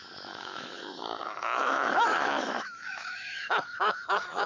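A man laughing hard: a long rasping, wheezy stretch that builds to its loudest about two seconds in, then a run of short 'ha' bursts, about four a second, near the end.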